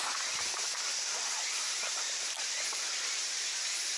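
Steady high hiss of outdoor ambience, with a few faint knocks in the first second and one sharp click about two and a half seconds in.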